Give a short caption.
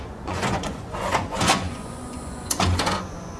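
Handling noises, rustling with sharp clicks and knocks, as a cardboard box and a TV-VCR are handled.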